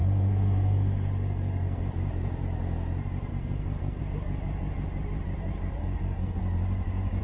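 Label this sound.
motorcycle engine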